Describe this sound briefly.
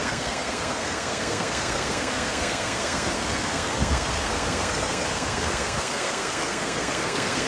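Shallow, fast-flowing stream rushing over a rocky bed.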